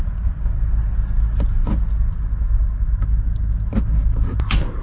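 Knife slicing cooked chicken on a plastic cutting board: a handful of sharp taps of the blade against the board, the loudest near the end, over a steady low rumble.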